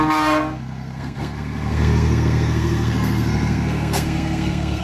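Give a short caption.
Scania 113 truck's 11-litre straight-six diesel on a straight-through exhaust, pulling away with loud revs that climb and drop off several times between gear changes.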